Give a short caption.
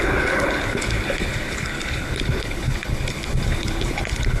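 Underwater sound picked up by a submerged camera.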